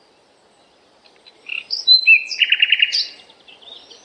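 Small birds chirping: silent at first, then, about one and a half seconds in, a few short high whistles and a quick trill of about five notes.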